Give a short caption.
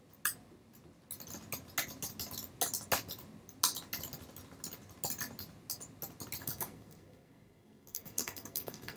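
Typing on a computer keyboard, heard faintly as bursts of quick key clicks with a few lone clicks between them.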